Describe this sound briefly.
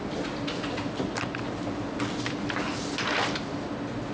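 Ballpoint pen scratching across loose sheets of paper, with papers shifting, over a steady low hum.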